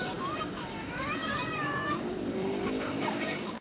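Street noise with traffic and a person's voice talking over it, cutting off abruptly near the end to a much quieter room.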